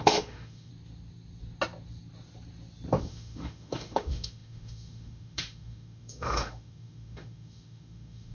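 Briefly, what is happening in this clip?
Ink bottles being rummaged through and handled: scattered light clicks, knocks and rustles.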